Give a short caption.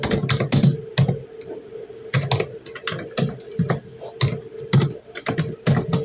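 Typing on a computer keyboard: irregular runs of keystrokes with short pauses between them, over a faint steady hum.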